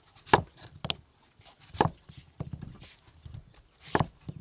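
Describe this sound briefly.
Cleaver chopping peeled potatoes into chunks on a thick wooden chopping block.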